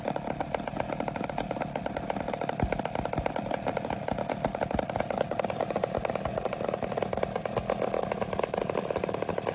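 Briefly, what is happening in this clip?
Twin West Bend 580 five-port two-stroke kart engines running together just after a cold start, a dense rapid buzz.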